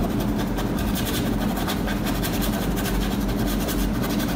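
A paintbrush dabbing and stroking paint onto canvas: soft, irregular scratchy strokes, several a second.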